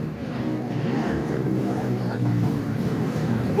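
Kart engines running steadily in the background, with a faint murmur of voices.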